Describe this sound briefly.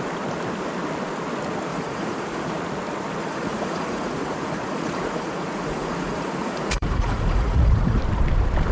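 Water rushing over rocks in a shallow mountain stream riffle, a steady hiss.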